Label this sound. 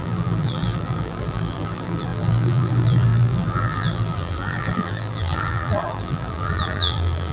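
bird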